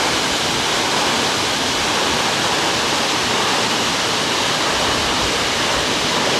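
Waterfall: a thin, low-water fall pouring steadily down a rock face into a pool, giving an even, unbroken hiss.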